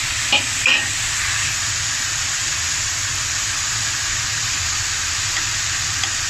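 Egg noodles, bean sprouts and sliced onion sizzling in a hot non-stick frying pan while being tossed with chopsticks: a steady frying hiss, with two sharp clicks of chopsticks against the pan about half a second in and a couple of faint ones near the end.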